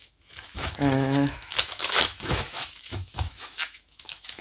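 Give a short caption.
Tarot cards being handled and shuffled: irregular rustling and flicking of card stock.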